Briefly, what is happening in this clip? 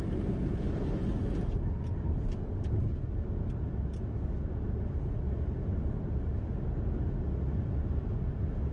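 Car cruising on a highway: steady tyre and road noise with engine drone, a loud low rumble.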